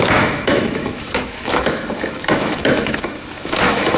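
Charles Wheatstone's early brass typewriter being worked by hand: about a dozen sharp mechanical clicks and clacks at an uneven pace, some close together in pairs, as its keys and geared type wheel move.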